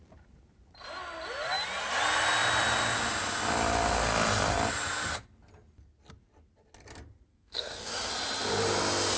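Craftsman 19.2-volt cordless drill boring pilot holes through a dishwasher's side mounting bracket into the wooden cabinet side. It makes two runs: the first starts about half a second in and lasts about four seconds, and the second starts near the end. The motor's pitch rises as each run spins up.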